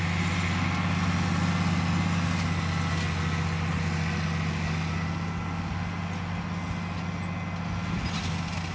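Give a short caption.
International Harvester 1486 tractor's turbocharged six-cylinder diesel running steadily under load while pulling a Kinze six-row planter.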